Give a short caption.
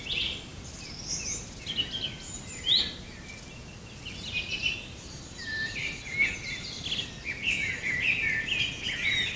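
Several songbirds singing together in woodland: many short chirps, trills and quick whistled sweeps overlapping throughout, heard through a trail camera's microphone over a faint hiss.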